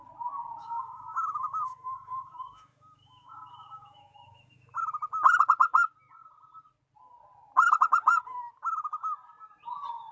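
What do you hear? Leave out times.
Zebra doves (perkutut) cooing: strings of soft rolling coos and rapid staccato trills from more than one bird, overlapping and answering one another.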